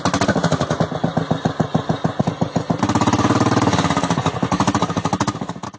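Motorcycle engine running with a fast, even beat of exhaust pulses, growing louder about halfway through, then cutting off suddenly near the end.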